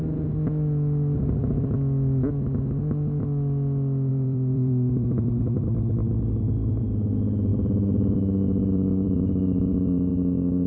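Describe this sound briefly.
Triumph Street Triple 675's three-cylinder engine through a LeoVince GP 3-2 exhaust with dB killer, heard from on the bike: a steady engine note whose pitch sinks slowly.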